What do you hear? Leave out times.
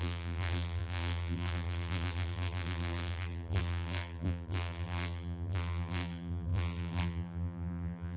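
Dense, rapid metallic clicking and clattering over a steady low hum, from a motorized kinetic sculpture twisting a bundle of wires inside a suspended metal frame.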